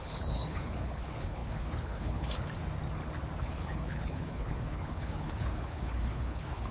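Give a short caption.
Outdoor ambience: a steady low rush of background noise.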